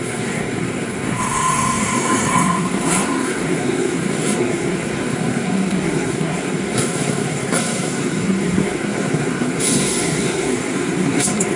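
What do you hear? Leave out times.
Automatic tunnel car wash machinery running: a steady hum with a hiss of spraying water.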